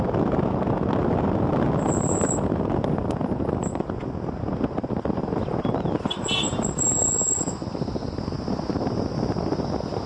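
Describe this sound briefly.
Steady rumble of a moving road vehicle, engine, tyres and wind noise heard from on board. Two short high-pitched tones cut through.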